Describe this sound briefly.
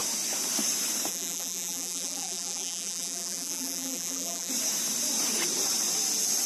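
Outdoor garden ambience.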